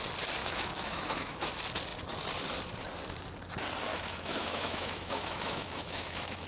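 Plastic packaging crinkling and rustling in irregular crackles as it is handled.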